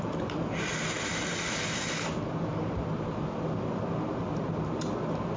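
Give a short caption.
A person taking a hit from a vape mod with a dripper atomiser.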